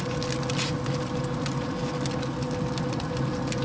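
Steady hum of a Traeger pellet grill's fan motor running, with a few faint ticks and crinkles as the foil-wrapped meat and thermometer probe are handled.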